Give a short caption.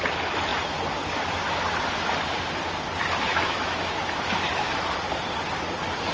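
Steady rushing outdoor noise, like running water or wind in foliage.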